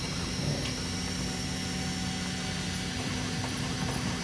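M3D 3D printer printing: its stepper motors hum in steady tones that shift and drop out as the print head changes moves, over an even hiss.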